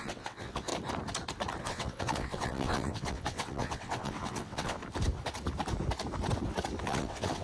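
Hooves of ridden horses striking the ground in a quick, continuous run of clip-clops.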